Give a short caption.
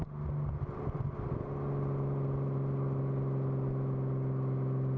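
Exhaust of an R33 Nissan Skyline's RB25DET turbocharged straight-six, heard at the tailpipe while driving: a loud, steady drone that rises and falls gently with the throttle. It is broken several times by short crackly patches where the pitch shifts.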